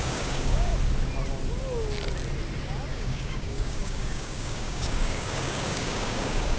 Soundscapes > Urban
AMBSea-Summer Public Beach, waves, kids playing Noon QCF Gulf Shores Alabama Zoom H3VR
The Public Beach in Gulf Shores, Alabama, 12Noon. Adults talking, kids playing, wind, waves, surf.
kids-playing, waves